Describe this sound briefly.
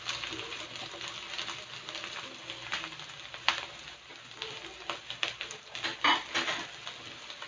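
Eggs sizzling in butter and oil in a nonstick wok, with a spatula scraping and knocking against the pan now and then as it breaks up and stirs them.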